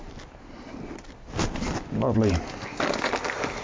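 A paper seed packet crinkling as it is handled and opened, with a run of small crackles in the second half. A man's voice gives a short murmur about two seconds in.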